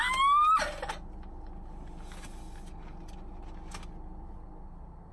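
A woman's high wail of dismay, rising in pitch and lasting about a second, near the start, after she drops a fry. Under it runs the steady low hum of the idling car with its air conditioning on.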